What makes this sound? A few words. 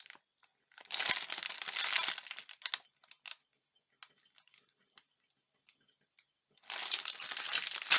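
plastic wrapper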